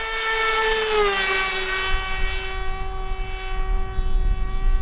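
Motor and propeller of a long-range FPV fixed-wing RC plane flying past low, a steady high whine whose pitch drops about half a second in as it passes, then holds at the lower note.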